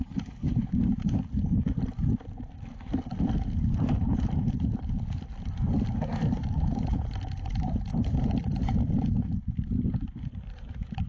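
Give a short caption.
Wind buffeting and rumbling on a body-worn GoPro's microphone as the wearer moves, with scattered thumps and knocks of footsteps and gear.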